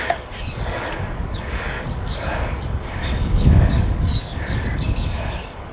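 Outdoor background with birds chirping repeatedly, and a low rumble of wind that swells about three and a half seconds in.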